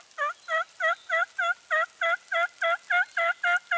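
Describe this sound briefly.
Turkey yelping.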